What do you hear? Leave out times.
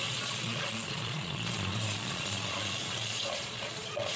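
Popcorn kernels frying in hot oil in a pot: dense crackling and sizzling, with a ladle stirring them.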